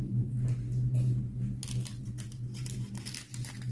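Scattered light ticks and rustling of small plastic drill packets and containers being handled, over a steady low hum.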